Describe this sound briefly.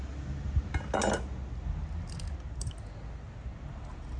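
Hen's eggs cracked one after another against the rim of a plastic bowl, sharp shell taps with the contents dropping wetly into the bowl.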